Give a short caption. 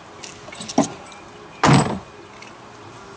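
A few light clicks.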